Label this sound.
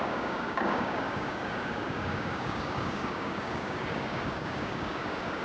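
siren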